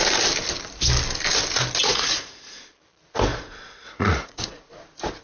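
Plastic shrink wrap being torn and crinkled off a sealed cardboard trading-card hobby box, then a few short, sharp cardboard sounds about three seconds in as the box lid is opened.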